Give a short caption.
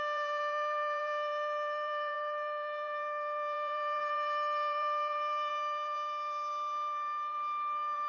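ASC OM-120 omnidirectional mechanical outdoor warning siren, its 7.5 HP motor spinning a 9-port chopper, sounding a loud, steady single-pitch tone at full speed.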